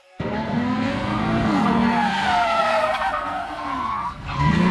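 A car drifting, its tyres squealing over a revving engine, the pitch rising and falling as it slides.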